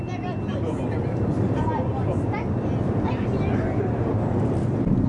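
Steady roar of an airliner cabin in flight: engine and airflow noise, with faint voices murmuring underneath.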